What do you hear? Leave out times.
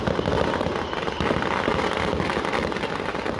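Fireworks going off in a dense, unbroken volley: a rapid stream of crackling bangs from many rockets and firecrackers at once.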